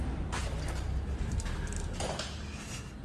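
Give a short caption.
Scattered clunks and knocks.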